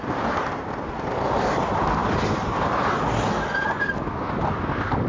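Road traffic: cars driving by with a steady rush of tyre and engine noise, heard from a bicycle riding alongside them.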